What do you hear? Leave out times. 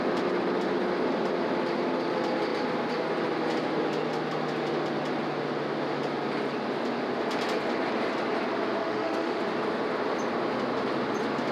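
A city transit bus heard from inside the cabin while under way: a steady engine and drivetrain drone over road noise, the engine note rising and falling gently.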